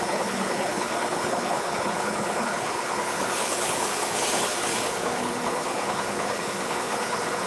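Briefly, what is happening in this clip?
A Giddings & Lewis 65-C5-F floor-type CNC horizontal boring mill running under power: a steady mechanical hum with several constant whining tones.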